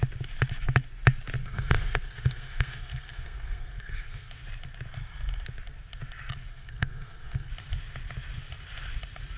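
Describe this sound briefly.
Skis or snowboard edges scraping and hissing over the snow during a downhill run, with wind rumbling on the microphone.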